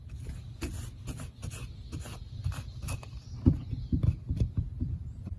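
Paintbrush dabbing and stroking white paint over hardened epoxy and a metal padlock hasp on a fridge door: faint, irregular scratchy brush strokes and light taps.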